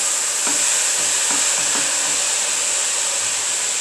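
Chopped taro (kochu) leaves dropped by the handful into a small pan, rustling faintly in the first couple of seconds over a steady hiss.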